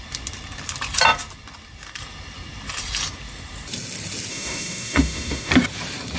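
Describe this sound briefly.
Kitchen cooking sounds: utensils clicking and knocking.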